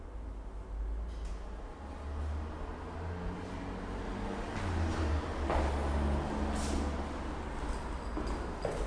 Maribor, Slovenia, Koroška c. - Stairway walk, exiting the house
A short stairway walk on Koroška street. Handheld stereo recording (Zoom H4).